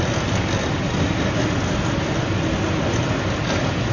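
Steady low roar of glass-studio equipment, running evenly without a break.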